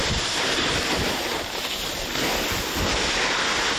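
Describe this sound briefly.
Wind buffeting the microphone while skiing, rising and falling in gusts, over the steady hiss of skis sliding on snow.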